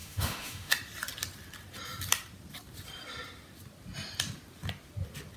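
A sheet of paper being folded and creased by hand: faint rustling and crinkling, with a few soft clicks and taps as the folds are pressed flat.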